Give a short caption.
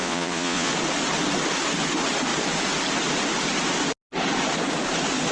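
Shallow rocky stream running, a steady rush of water over stones.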